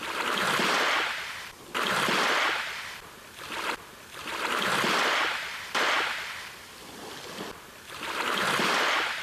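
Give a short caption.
Small sea waves lapping at the shoreline.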